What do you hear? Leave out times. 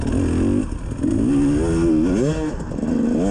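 A 250 cc enduro dirt bike's engine, heard from a camera mounted on the bike, revving up and down as the throttle is worked along a rough trail.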